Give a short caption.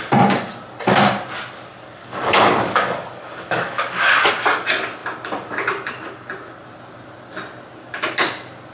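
Hands working inside a refrigeration unit: irregular knocks, clicks and rustling as parts and cables are handled.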